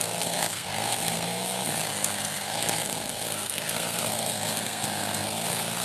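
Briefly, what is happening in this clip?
The 40cc four-stroke engine of an iPower EH40 backpack brush cutter runs at high revs while its nylon trimmer line cuts through grass and weeds. The revs waver as the cutter swings.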